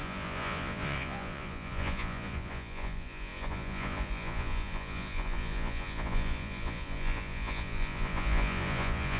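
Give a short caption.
Steady rushing and rumbling noise from a bicycle-mounted GoPro camera on the move.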